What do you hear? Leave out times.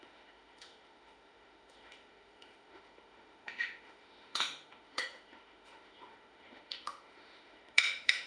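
Metal spoon and fork clinking and scraping against a plate during a meal, in scattered sharp clicks.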